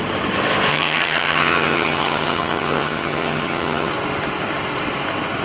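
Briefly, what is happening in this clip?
Motor vehicles passing on the road over a steady rush of riding noise.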